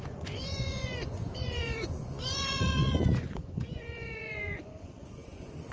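A kitten meowing repeatedly: about five high, drawn-out meows, each falling slightly at its end, stopping about four and a half seconds in. A brief low rumble of noise comes with the fourth meow.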